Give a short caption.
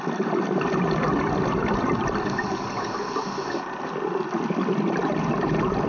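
Scuba diver breathing through a regulator underwater.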